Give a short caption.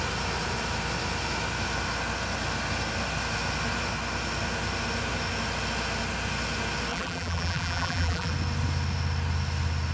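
Bucket truck's diesel engine running with the hydraulic system powering the Altec aerial boom as it is raised and swung out: a steady drone with several held whining tones.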